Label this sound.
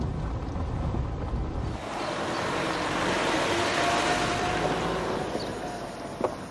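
vehicle engine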